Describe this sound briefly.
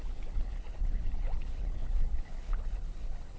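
Wind buffeting the microphone over choppy water lapping against a floating jetty.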